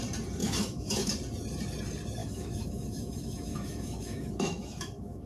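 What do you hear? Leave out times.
Wire whisk stirring a cream sauce in a stainless steel saucepan, its wires scraping and clinking against the pan in quick irregular strokes.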